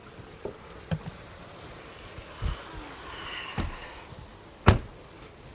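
Lexus SUV door being handled and then shut, closing with a single solid thump about four and a half seconds in, after a few lighter knocks and footsteps.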